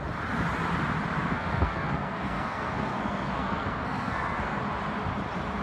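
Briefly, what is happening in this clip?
CN diesel locomotives, a GP38-2 among them, running past with a steady low engine drone and a continuous hiss.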